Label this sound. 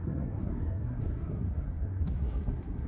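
car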